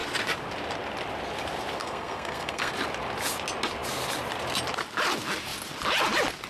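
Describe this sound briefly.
Camping gear being handled: zippers on bags and a tent door rasping, fabric rustling and light knocks, coming in short irregular bursts.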